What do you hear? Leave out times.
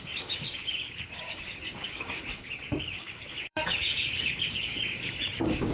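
A crowd of Khaki Campbell ducklings peeping without a break, a dense high chorus of many overlapping calls.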